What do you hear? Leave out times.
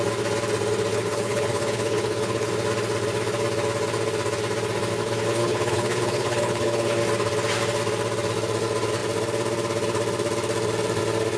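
Brabham BT52 Formula One car's BMW M12/13 1.5-litre turbocharged four-cylinder engine idling steadily.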